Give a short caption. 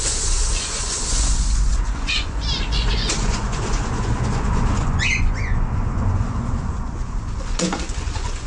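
Birds giving many short high calls, with wings flapping.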